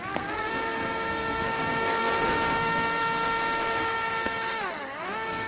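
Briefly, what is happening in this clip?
Onboard sound of an RC flying wing. Its motor and propeller whine at a steady pitch.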